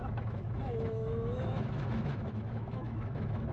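E&F Miler Industries Hi-Miler steel roller coaster train running along its track: a loud, steady rumble of wheels on the steel rails.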